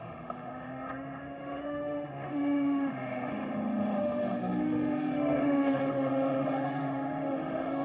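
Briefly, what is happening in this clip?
Early-1960s open-wheel racing car engines running at speed. The engine note holds.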